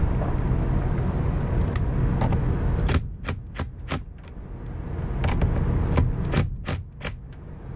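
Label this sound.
hand tools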